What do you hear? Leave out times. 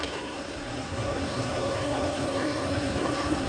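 KYOWA canister vacuum cleaner running at maximum suction with a steady whine while its hose sucks up a pile of coins, which clatter and rattle through the hose into the bin.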